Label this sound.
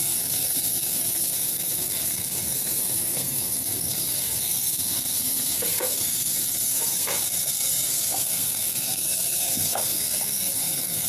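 cooking pot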